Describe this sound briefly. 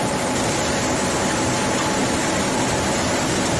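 Processing machinery running steadily.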